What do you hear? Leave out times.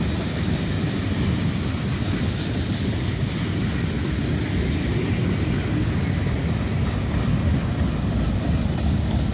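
Mixed freight train cars (tank cars, covered hoppers and boxcars) rolling past at a steady cruising speed, their steel wheels running on the rails with an even, unbroken noise.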